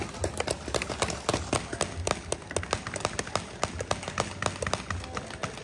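Several game guns firing rapidly during a shootout match: irregular sharp pops and cracks, about four to six a second, overlapping from different shooters.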